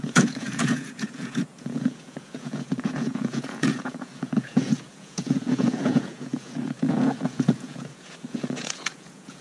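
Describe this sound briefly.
Dry wooden poles being handled and laid onto a pole frame.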